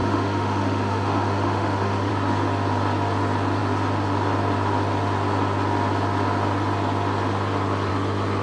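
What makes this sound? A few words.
tumble dryer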